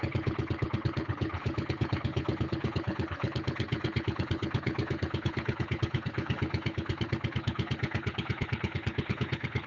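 Engine of a motorised outrigger fishing boat running steadily with a fast, even putter.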